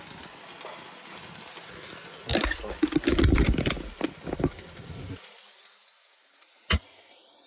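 Handling noise from a phone being moved and set down on a wooden worktop: a cluster of knocks and rubbing over about three seconds, then a single sharp click a couple of seconds later.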